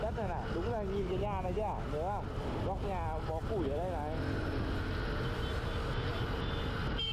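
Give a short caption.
Motorcycle riding on a mountain road, with steady wind rush over the microphone and engine noise. Indistinct voices come through on and off.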